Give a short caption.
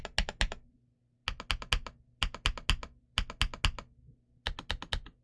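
Typing on a Xinmeng M87Pro mechanical keyboard with Gateron EF Grayish linear switches and DSA-profile PBT keycaps.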